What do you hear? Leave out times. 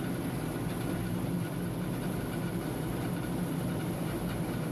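Self-unloading forage wagon and forage blower running steadily, the wagon's beaters and cross conveyor feeding chopped corn silage into the blower.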